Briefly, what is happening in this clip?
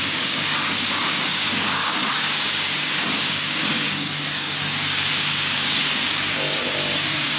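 High-pressure car wash wand spraying water against a pickup's body panels: a steady, loud spray hiss.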